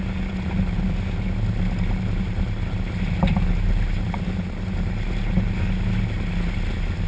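A boat engine idling with a steady low hum, under wind and water noise. A single sharp click sounds about three seconds in.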